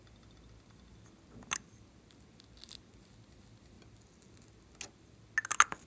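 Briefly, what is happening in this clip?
Plastic clicks, taps and light scraping from toy makeup cases being handled and eyeshadow being scraped out with a plastic spatula.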